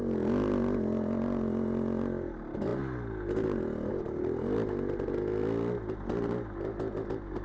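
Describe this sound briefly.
1986 MStar (Maico) 500 two-stroke single-cylinder dirt bike engine ridden on trail, its pitch rising and falling over and over as the throttle is opened and closed. The engine is being broken in after a rebuild. Clatter and knocks from the bike over rough ground run through it.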